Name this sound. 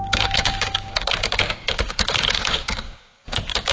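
clicking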